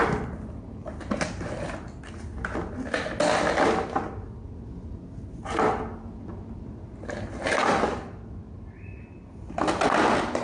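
A series of about six short scraping and knocking sounds of plastic toys and a plastic stool being handled and pushed on a tile floor, the longest near the end.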